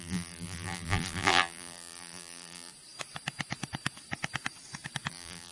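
Scraping and rustling in dirt and dry leaves, then a quick run of light, sharp taps, several a second for about two seconds, as a claw hammer drives a thin wooden stick into the ground.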